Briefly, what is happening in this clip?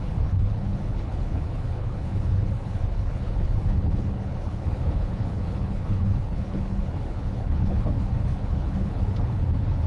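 Road and tyre noise heard inside the cabin of a moving Chrysler Pacifica minivan: a steady low rumble with small bumps.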